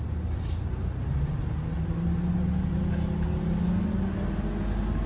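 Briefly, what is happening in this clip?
Scania K230UB city bus under way: steady engine rumble.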